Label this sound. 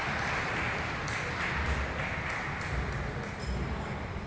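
applause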